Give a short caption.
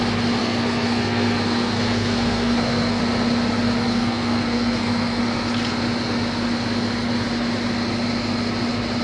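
Goodman air-conditioning condenser unit running: a steady electrical hum under the even rush of its top-mounted fan blowing air out through the coil.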